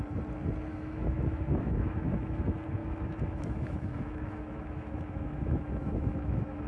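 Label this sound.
wind noise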